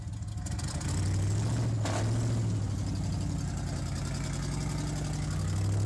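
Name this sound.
jeep engine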